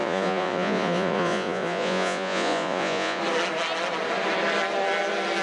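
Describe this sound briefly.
Several Formula 350 racing hydroplanes' 350 cc two-stroke outboard engines running at high revs. Several engine notes overlap and their pitch shifts up and down as the boats pass and round the turn buoys.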